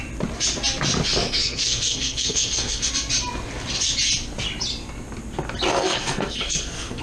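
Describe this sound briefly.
A cardboard box being pried and torn open by hand: scratchy tearing and rustling.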